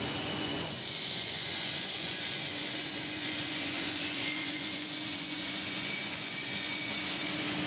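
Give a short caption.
Plywood double sizer trimming machine running steadily with a constant hum.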